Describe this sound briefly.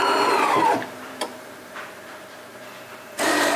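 V-Zug Supremo XSL built-in fully automatic coffee machine making an espresso: its motor and pump run in several spells with quiet pauses between.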